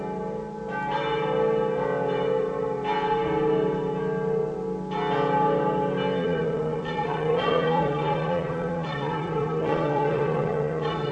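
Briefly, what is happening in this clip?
Swinging church bells from a five-bell peal cast by Pruneri of Grosio, ringing stroke after stroke.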